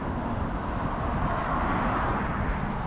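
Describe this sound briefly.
Street traffic: cars passing with tyre noise that swells and fades several times over a steady low rumble.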